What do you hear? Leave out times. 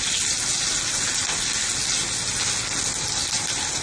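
Half-boiled potato pieces frying in hot olive oil in a metal wok: a steady crackling sizzle with scattered louder pops.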